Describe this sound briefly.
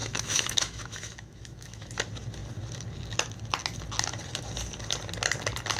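A Littlest Pet Shop toy blister pack being opened by hand, its plastic and card crinkling and tearing in dense, irregular crackles.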